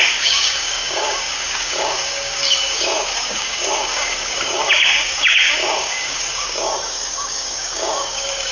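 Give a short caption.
Amazon rainforest soundscape.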